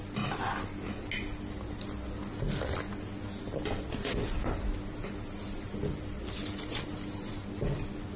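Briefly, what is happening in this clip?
Scattered light knocks and clinks of steel plates and a spoon being handled and set down on a table.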